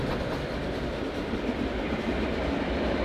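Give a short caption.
Two Victorian Railways steam locomotives working hard up a 1 in 50 grade, with rapid, steady exhaust beats. The K-class engine's chuffing passes close by, and the sound eases as the red passenger carriages roll past.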